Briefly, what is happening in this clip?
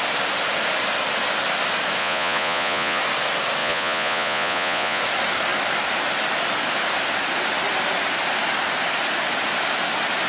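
Steady rush of river water flowing below a dam, an even hiss that does not change.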